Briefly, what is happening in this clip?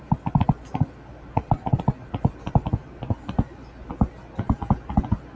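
A stylus tapping and clicking on a tablet screen during handwriting.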